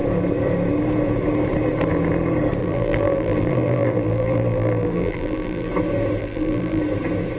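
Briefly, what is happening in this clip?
Honda Pioneer 1000 side-by-side's parallel-twin engine running under way, its pitch rising and falling with the throttle.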